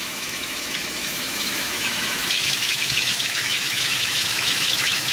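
Steelhead trout pieces sizzling in hot olive oil in a frying pan as they are laid in. The sizzle grows louder about halfway through, as the pan fills.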